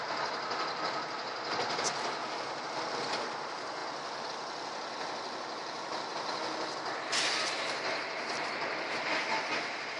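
Steady engine and road noise heard inside the cab of a moving vehicle at highway speed, with a brief rush of louder noise about seven and a half seconds in.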